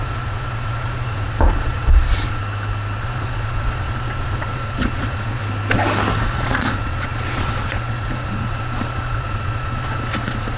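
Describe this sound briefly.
Handling noises as a paperback book is picked up and lifted close to the microphone.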